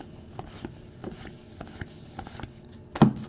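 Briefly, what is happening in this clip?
Hands sliding and flicking trading cards through a freshly opened pack: a run of light card-on-card clicks and rubs.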